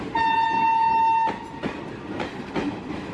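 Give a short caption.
Passenger coaches of an Indian Railways express train rolling past at speed, their wheels clattering rapidly over the rail joints.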